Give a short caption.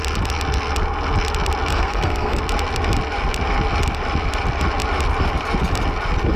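Wind rushing over the microphone of a camera mounted on a fixed-gear race bike at racing speed: a steady, loud low rumble with a constant hiss over it.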